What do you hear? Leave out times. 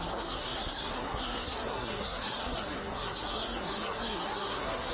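Small birds chirping constantly.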